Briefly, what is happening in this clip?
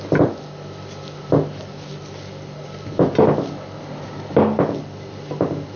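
Raw potato slices being laid overlapping into a deep baking dish: light, irregular taps and clacks, about eight of them, over a faint steady hum.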